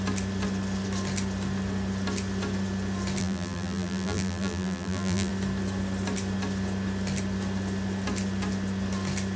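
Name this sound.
hum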